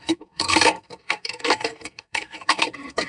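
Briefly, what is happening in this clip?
Close-up handling noise as cable ties and a small camera circuit board are fitted to a plastic mount: many irregular clicks, ticks and rubbing scrapes.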